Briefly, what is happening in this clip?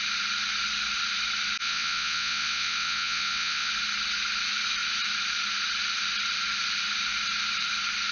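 Cabin noise of a Diamond DA40 NG light aircraft: its Austro AE300 turbo-diesel engine and propeller running in a steady, unchanging drone, heard from inside the cockpit.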